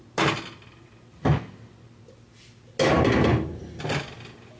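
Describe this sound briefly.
Kitchen pots, pans and cupboard doors being handled.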